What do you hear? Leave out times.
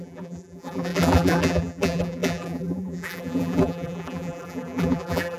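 Hands working on plastic dashboard trim and wiring in a car footwell.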